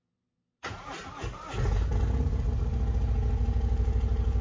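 Harley-Davidson Sport Glide's Milwaukee-Eight V-twin, fitted with a new DK Customs Outlaw 606 air cleaner, cranking and firing up about a second in, then settling into a loud, evenly pulsing idle.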